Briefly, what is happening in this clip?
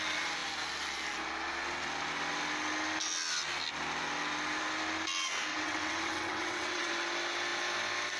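Small electric frame-making machine for Langstroth beehive frames running steadily as wooden frame bars are fed through its cutter. The motor's pitch dips and recovers repeatedly as it takes the load, with several short, sharp cutting noises along the way.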